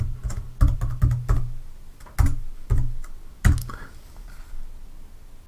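Typing on a computer keyboard: a run of irregular keystrokes, dense at first and then sparser.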